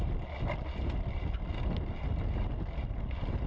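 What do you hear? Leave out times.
Steady loud rumble of wind and trail vibration picked up by a seat-post-mounted GoPro Hero3 Black as a mountain bike rolls over a dirt trail.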